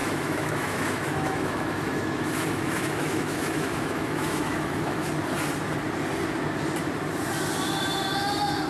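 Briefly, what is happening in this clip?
Steady whooshing drone of the air blower that drives a ball-pit suction-tube wall, running without a break.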